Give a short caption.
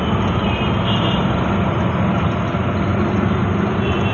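Auto-rickshaw engine running under way, heard from inside the open passenger cabin, with street traffic around it and short horn toots a few times.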